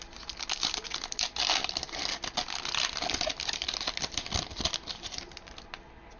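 Foil wrapper of a Panini Mosaic NBA trading-card pack being torn open and crinkled by hand. The crackling is dense for about six seconds, then thins out, with one last short crinkle near the end.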